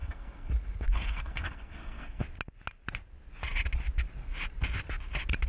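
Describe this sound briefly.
Handling noise on an action camera's housing.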